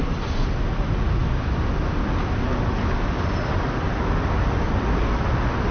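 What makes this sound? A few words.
traffic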